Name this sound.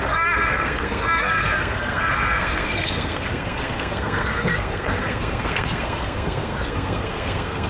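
bird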